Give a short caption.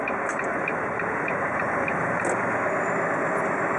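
Semi truck's diesel engine running at low speed, heard from inside the cab.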